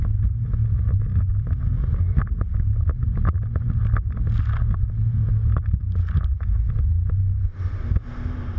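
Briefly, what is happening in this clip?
Jet ski running at speed over choppy water. The engine and the hull's water noise are mixed with heavy wind rumble on the microphone.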